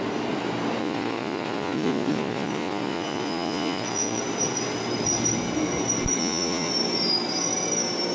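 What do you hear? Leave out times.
JR 211 series electric train pulling into a station platform, its running noise growing louder as it comes alongside.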